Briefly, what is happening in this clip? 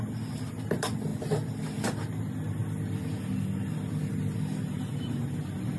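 Steady low mechanical hum, like a motor or fan running.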